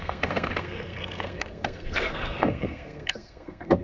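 Steady hum of a boat's electric trolling motor, with the whirring and ticking of a baitcasting reel being cranked and a few sharp clicks, the loudest near the end.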